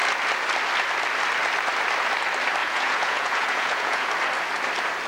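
Large audience applauding, a dense steady clapping that starts to die down near the end.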